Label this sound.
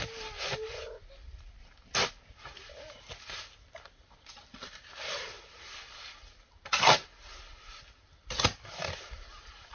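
child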